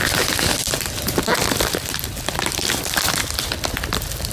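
Rubik's cube packaging torn open by hand: irregular crackling and tearing of the wrapping, with one sharper crackle near the end.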